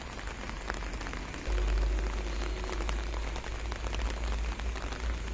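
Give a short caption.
Light drizzle: an even patter of rain on wet pavement and vegetation, dotted with many small, sharper drips.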